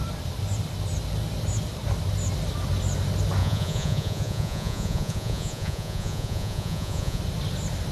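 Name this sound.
bird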